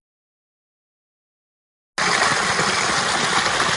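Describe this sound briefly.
Small waterfall: a thin stream pouring down a mossy rock face and splashing into a shallow pool, a steady rush of water.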